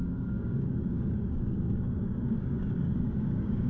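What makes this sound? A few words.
car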